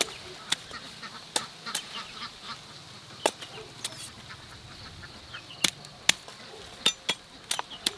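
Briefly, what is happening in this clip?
A dozen or so irregular sharp clicks and snaps over a faint steady background.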